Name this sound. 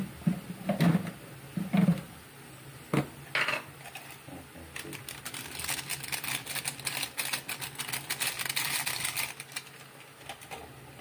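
spoon and wok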